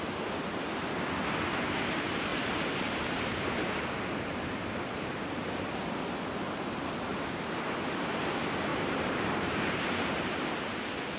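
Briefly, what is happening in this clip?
Ocean surf breaking on a beach: a steady rush of water with three louder wave crashes rising and falling slowly.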